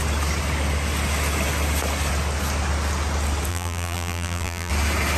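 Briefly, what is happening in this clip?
Sea waves washing against a rocky shore under a steady low rumble of wind on the microphone.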